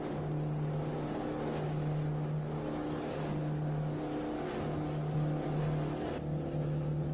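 Motorboat engine running steadily under way, a constant low drone over a hiss of water and wind that thins out about six seconds in.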